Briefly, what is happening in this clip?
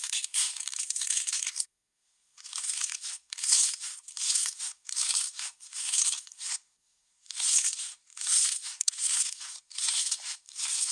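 Hands pressing and squeezing slime: first a puffed-up slime under a crinkly foil sheet, later a fluffy foam slime, each press giving a crackling, crinkly squish.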